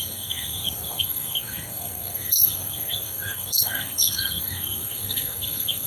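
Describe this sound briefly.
A steady, faint, high-pitched chorus of insects.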